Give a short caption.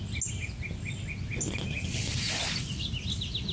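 Wild birds singing in the background: several fast high trills and bursts of chirps.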